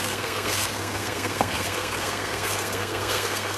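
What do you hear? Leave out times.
Chicken pieces frying in hot oil and ghee on high heat, with a steady sizzle. Occasional scrapes and a few sharp clicks come from a spatula stirring the pieces around the pan.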